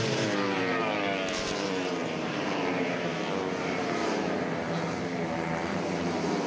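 Four-stroke 130cc race motorcycles passing at high revs one after another, each engine note falling in pitch as it goes by.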